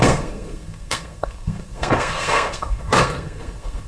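Handling of a tablet's detachable keyboard and fabric folio cover on a wooden tabletop: a few sharp clicks, the loudest about three seconds in, with a brief rustle of the cover between them.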